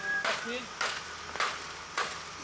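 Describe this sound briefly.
Steady hammering on a building site.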